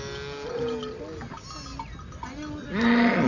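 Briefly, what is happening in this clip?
A herd of long-horned cattle lowing, with several calls overlapping.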